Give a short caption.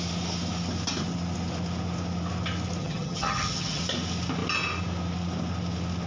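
A metal ladle stirring and scraping in a wok, with several sharp clanks against the pan, as onion and green capsicum fry and sizzle in hot oil. A steady low hum runs underneath.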